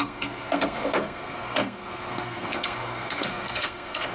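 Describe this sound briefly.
Irregular light clicks and taps, well over a dozen, from hands working the loosened thumbscrews and side-panel edge of a Dell Inspiron 530 desktop computer case.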